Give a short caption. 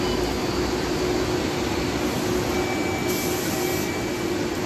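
Yutong E12DD battery-electric double-decker bus standing with a steady electric hum.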